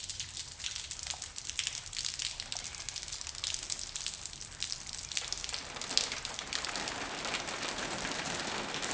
Water falling from the building onto strictly one car. Recorded with zoom pro mic
New South Wales, Australia, 10 July 2020, 13:01